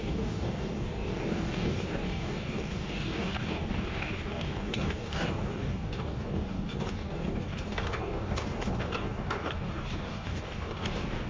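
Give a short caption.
Wind rumbling steadily on a moving camera's microphone during a gravel bike ride.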